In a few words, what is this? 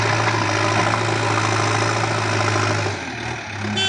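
backhoe loader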